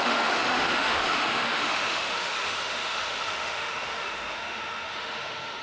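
Keihan electric commuter train passing at speed, its wheels running on the rails with a continuous rumble that fades steadily as the train moves away.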